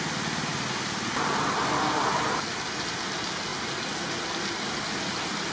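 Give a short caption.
Steady rushing background noise with a faint steady hum.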